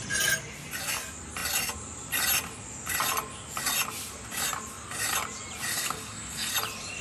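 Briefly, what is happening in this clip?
Snake gourd (chichinga) skin being scraped along the edge of a boti blade.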